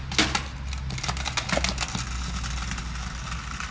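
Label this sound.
skateboard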